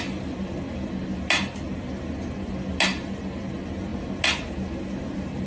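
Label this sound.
metronome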